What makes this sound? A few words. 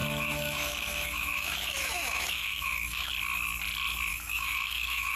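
bike freewheel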